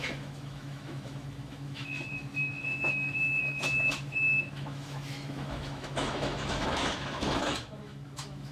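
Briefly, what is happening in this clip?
Tram interior with the tram standing or barely moving.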